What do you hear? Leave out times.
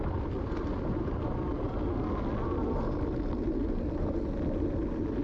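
Wind rushing over the microphone of a camera on a mountain bike riding a gravel trail, mixed with the knobbly tyres rolling on the gravel.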